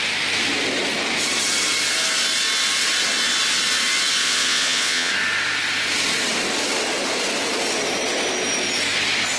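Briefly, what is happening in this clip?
The two circular saw blades of a StrojCAD D9 double-bladed automated sawmill running and ripping a spruce log, a continuous loud sawing sound over a steady low motor hum.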